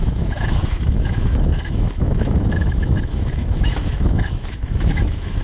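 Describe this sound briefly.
Wind buffeting the camera microphone as a mountain bike runs fast down a leaf-covered dirt trail, a steady low rumble mixed with tyre noise and scattered short clicks and rattles from the bike.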